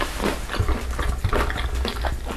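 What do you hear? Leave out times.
Close-up chewing of a fried, hot Cheetos-crusted lobster tail: many short, crisp crunches of the fried coating.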